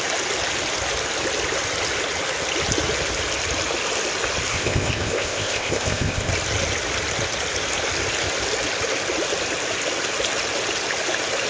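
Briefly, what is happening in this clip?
Shallow rocky stream rushing and splashing over stones close by, a steady full rush of water.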